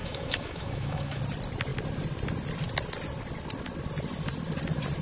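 Two puppies licking and chewing at dry soil: faint, irregular small mouth clicks and scratches, with one sharper click a little before the end.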